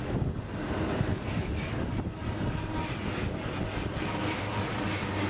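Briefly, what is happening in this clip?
A train rolling past with a continuous rumble and clatter of wheels on rail.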